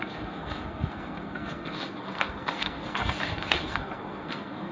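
Paper rustling as a page of a spiral-bound notebook is handled and turned, with a few sharper rustles in the second half.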